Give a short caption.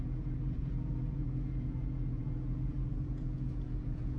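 Cabin sound of a GWR Intercity Express Train moving slowly through a station: a steady low rumble and hum from the running gear and traction equipment.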